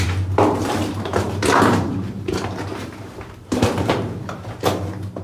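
Footsteps on rock and gravel in a narrow mine tunnel: about five uneven steps, each with a short scrape, the confined passage giving them a close, boxy sound.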